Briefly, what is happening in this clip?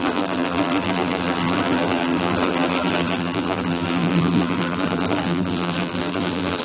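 Mountain bike being ridden at a steady pace: a steady tyre hum over a rushing noise.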